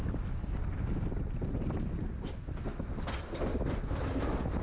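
Wind buffeting the microphone over the running noise of a San Francisco cable car ridden on its open outside, with a run of clicks and rattles from about halfway to near the end.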